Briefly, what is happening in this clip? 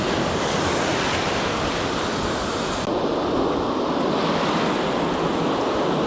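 Ocean surf washing in the shallows and waves breaking, a steady rush of water with wind buffeting the microphone.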